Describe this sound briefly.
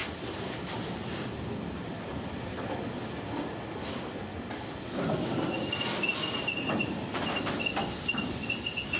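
A long train of MRA side-tipping ballast wagons rolling past.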